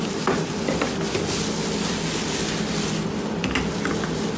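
A few light clicks and knocks as small metal cans of cat food are handled and set down, the sharpest about half a second in, over a faint steady hum.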